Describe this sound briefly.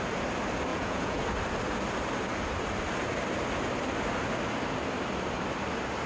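Small waves washing onto a freshwater lake beach.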